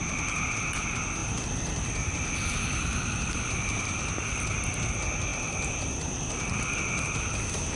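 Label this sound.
frog chorus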